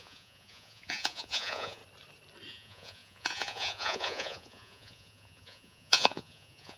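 A perforated metal ladle stirring noodles in a metal cooking pot: several sharp clinks of the ladle against the pot, with two longer stretches of scraping and rustling as it is dragged through the noodles.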